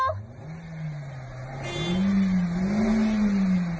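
Small hatchback's engine revving up and down, climbing twice to its highest pitch about three seconds in, as its driven wheels spin in snow: the car is stuck on a snowbank.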